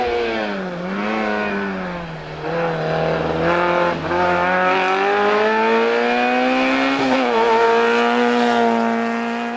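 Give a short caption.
Slalom race car's engine at high revs, its pitch repeatedly dropping and climbing as it lifts off for the cone chicanes and accelerates out of them.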